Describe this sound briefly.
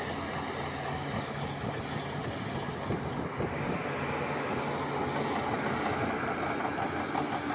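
Crawler bulldozer working, its diesel engine running steadily under load and its steel tracks clanking without a break.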